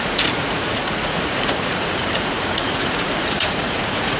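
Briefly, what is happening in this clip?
Plastic clicking and rattling from a LEGO Technic buggy's gearing as it is worked by hand.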